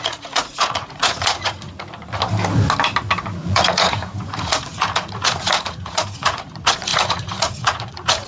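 Wooden fly-shuttle handloom clacking in a fast, steady rhythm of about three sharp clacks a second as the shuttle is thrown and the beater knocks the weft home, with a brief pause about one and a half seconds in.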